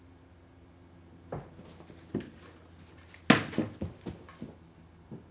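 A run of knocks and thuds from wooden pieces being carried, knocked together and set down, mixed with quick footsteps. The sharpest knock comes about three seconds in and is followed by a quick string of smaller ones.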